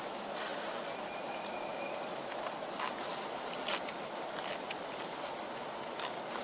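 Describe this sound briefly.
Steady high-pitched chorus of insects chirring, with a few faint clicks.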